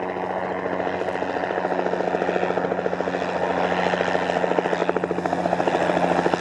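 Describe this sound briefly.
Bell 206 JetRanger helicopter approaching and landing.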